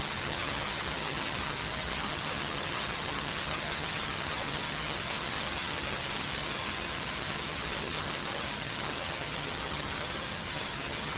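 Steady, unbroken rush of a waterfall pouring down rocky tiers.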